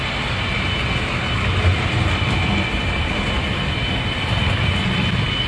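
Model train running around a tabletop layout: a steady rolling hum with thin, constant high tones above it.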